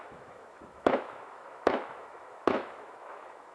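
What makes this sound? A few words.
fireworks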